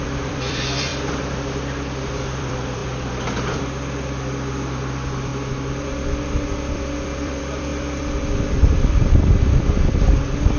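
Komatsu PC30-3 mini excavator's three-cylinder Komatsu diesel engine running steadily while the boom and arm work the bucket up and down. About eight seconds in, the sound turns louder and rougher, with an uneven low rumble.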